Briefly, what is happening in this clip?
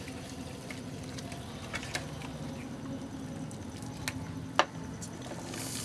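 A metal ladle stirring soup in an aluminium pot.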